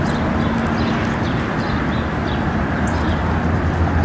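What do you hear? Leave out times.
Outdoor ambience.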